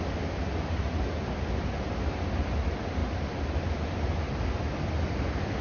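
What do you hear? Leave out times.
A mountain river rushing over rocks and a small weir: a steady rush of water.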